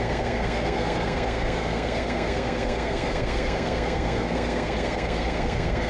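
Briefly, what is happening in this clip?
2004 Payne teardrop 3.5-ton central air conditioner running steadily: the condenser fan's rush of air over a steady hum from its Copeland reciprocating compressor.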